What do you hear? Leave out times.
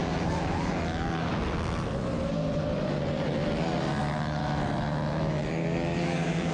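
Race motorcycle engines revving as they lap, mixed with the whine of a low-flying FPV drone's motors. The pitch wavers up and down throughout over a steady low hum.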